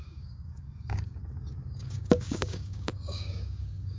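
Handling noise from a smartphone being moved and set in place: a few knocks and clicks, the loudest just past halfway, over a low steady hum.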